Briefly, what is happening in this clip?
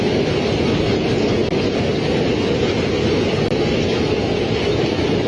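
Gale-force wind and hail in a violent hailstorm: a loud, steady, dense rush of noise with hailstones hammering down.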